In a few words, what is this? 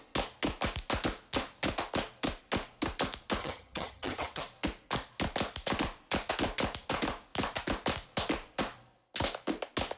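percussive hits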